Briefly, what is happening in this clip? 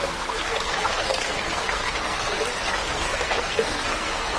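Stream flowing: a steady, unbroken babble of running water.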